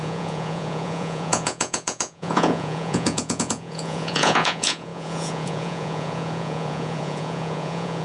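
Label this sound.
cordless drill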